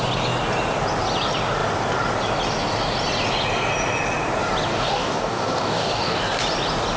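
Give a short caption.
Woodland birds singing.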